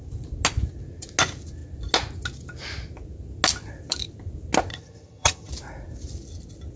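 Hatchet chopping into a short piece of wood on a block: about seven sharp, unevenly spaced knocks.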